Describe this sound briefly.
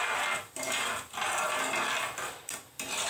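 Flat metal spatula scraping and stirring in a metal kadai as khoa is stirred into sugar syrup.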